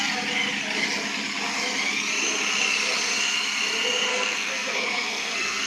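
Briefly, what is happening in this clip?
Small handheld electric polisher running steadily, its foam pad buffing a car's plastic headlight lens. The motor's high whine wavers slightly in pitch over a low hum.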